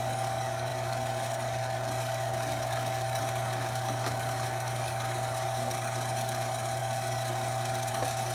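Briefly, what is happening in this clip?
Smithy 3-in-1 combination lathe running steadily, its chuck spinning a brass flare cap: a constant low hum with a steady whine above it.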